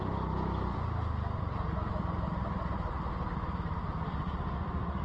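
Go-kart's small petrol engine running. Its steady note drops about a second in as the kart comes off the throttle, then runs on lower and rougher.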